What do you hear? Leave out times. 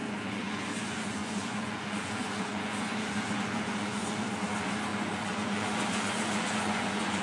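Combine harvester running steadily as it cuts corn: a constant engine and machinery drone with a strong hum, growing gradually louder as the machine comes closer.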